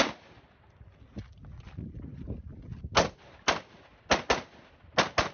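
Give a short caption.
AR-style semi-automatic rifle fired outdoors in a match stage, about fifteen sharp shots, mostly quick pairs.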